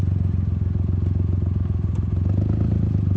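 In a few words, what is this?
car engine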